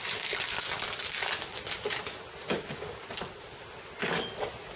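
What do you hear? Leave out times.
Thin plastic wrapper crinkling and crackling in the hands as a new piston wrist pin is unwrapped, with many small irregular clicks.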